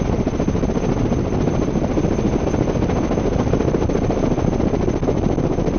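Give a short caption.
Steady helicopter rotor and engine noise heard from on board, a constant drone with no change in pitch or level.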